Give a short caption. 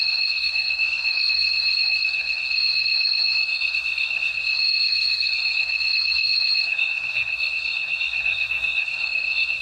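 Bell crickets singing.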